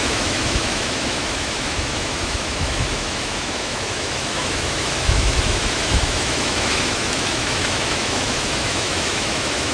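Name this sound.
background noise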